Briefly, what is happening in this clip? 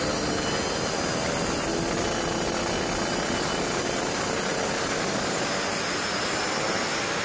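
Yamaha RX-King two-stroke single with an aftermarket Windusari MHR expansion-chamber exhaust, held at wide-open throttle on a chassis dyno during a full pull toward about 8,800 rpm.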